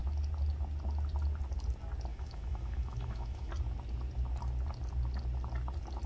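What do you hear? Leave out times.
A metal ladle clinks and taps against the wok as sweet and sour sauce is stirred.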